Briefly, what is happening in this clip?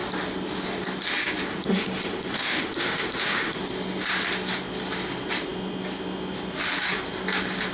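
Long-haired cat rolling and rubbing on a cardboard scratching pad.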